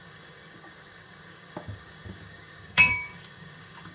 Soundscapes > Indoors
A person is washing dishes in the kitchen. The following equipment was used: Audio-Technica AT2022 microphone, ZOOM F3 recorder.